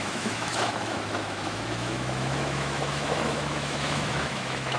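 Mitsubishi Pajero's engine working as the SUV crawls up a rocky, muddy stream bed: a steady hum that rises a little in pitch about two seconds in and fades near the end, over a steady hiss.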